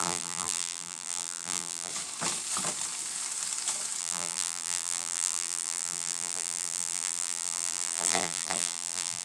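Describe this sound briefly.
Diced onion, carrot, jalapeño and bologna sizzling in a nonstick frying pan with a steady high hiss, while a silicone spatula stirs and scrapes across the pan in irregular strokes.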